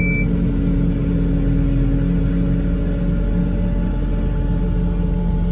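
Compact street sweeper reversing with its engine and suction running steadily, giving one last short reversing beep just after the start.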